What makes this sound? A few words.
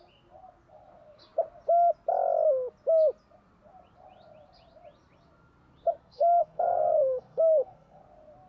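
dove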